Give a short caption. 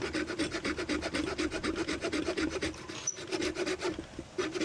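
Hand saw cutting into a solid wooden block with fast back-and-forth rasping strokes. It stops briefly a few times between cuts.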